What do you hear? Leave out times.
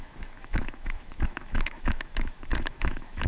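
Running footsteps crunching over a forest floor of twigs and needles, with a fast, irregular clatter of snapping and rustling and dull knocks of jostled gear.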